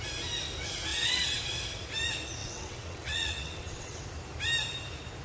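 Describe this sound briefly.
High-pitched animal calls, short squawks and chirps.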